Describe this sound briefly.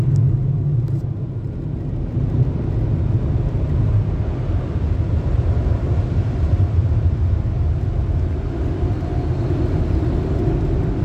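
Car wash dryer blowers running, a loud, steady rumble of rushing air heard from inside the car.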